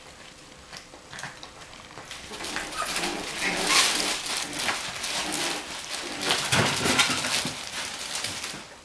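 Coton de Tulear puppies play-fighting: scuffling and rustling on the bedding and fabric tunnel, with small puppy noises mixed in. It builds from about two seconds in and dies down near the end.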